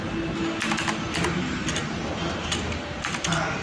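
Computer keyboard typing: a few irregular keystroke clicks, several in a quick run about a second in and two more a little past three seconds.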